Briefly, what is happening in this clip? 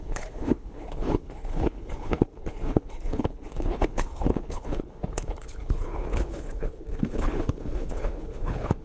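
Crunching of dry, refrozen shaved ice as a slab is bitten and chewed: a dense, steady run of crisp crackles and crunches.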